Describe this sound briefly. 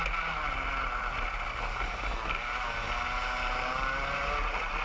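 Onboard sound of a KA3 Senior racing kart's 125 cc two-stroke engine at racing speed.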